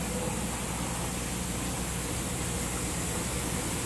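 Steady hiss with a low hum underneath and no distinct events.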